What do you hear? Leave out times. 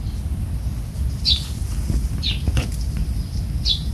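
A bird calling repeatedly.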